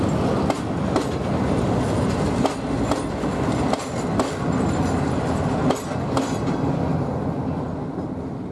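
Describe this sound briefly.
A train of pear-shaped covered hopper wagons rolling past at close range behind a 401Da diesel shunter, wheels rumbling with irregular clicks and knocks over the rail joints and brief squeals.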